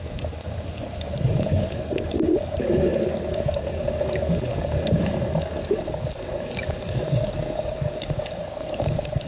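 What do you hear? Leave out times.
Muffled underwater sound from a camera in a waterproof housing: water sloshing and bubbling.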